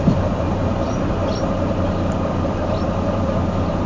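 A vehicle engine idling steadily, a low even hum. A few faint high chirps come through about a second in and again near three seconds.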